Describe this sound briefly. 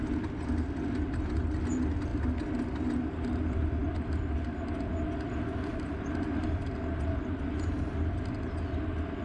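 Steady low rumble of a bike under way: wind and road noise.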